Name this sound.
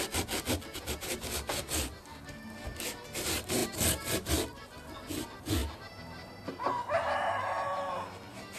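hand saw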